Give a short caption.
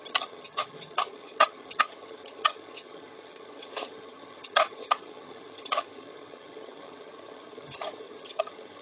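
Metal tongs clinking and scraping against a frying pan and a ceramic plate as linguine in cream sauce is lifted out and plated.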